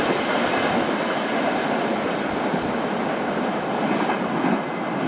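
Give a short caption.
Passenger train coaches rolling past at close range, the wheels clattering over rail joints.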